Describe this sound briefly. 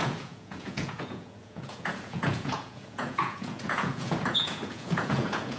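Celluloid table tennis ball clicking off bats and the table in a doubles rally: a quick, irregular run of sharp knocks.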